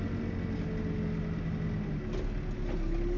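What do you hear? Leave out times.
Backhoe's diesel engine running steadily.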